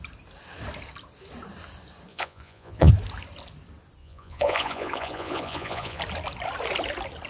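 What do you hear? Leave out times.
Kayak paddling on calm water.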